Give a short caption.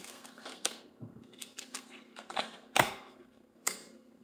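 Cardstock pages of a workbook being turned and handled by hand.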